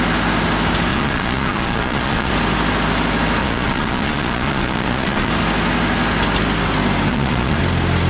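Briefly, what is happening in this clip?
Engine powering a Foley Belsaw circular sawmill, running steadily.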